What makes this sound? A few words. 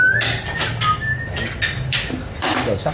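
chess pieces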